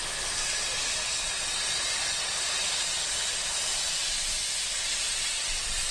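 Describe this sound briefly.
Steam hissing steadily from the open cylinder drain cocks of a George England narrow-gauge saddle-tank steam locomotive as it moves off.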